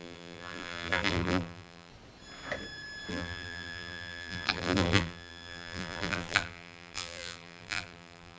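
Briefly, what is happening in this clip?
Traxxas Summit RC truck's electric motor whining in short bursts as it crawls over a pile of split firewood, with sharp knocks and clatter of its tyres and chassis striking the logs.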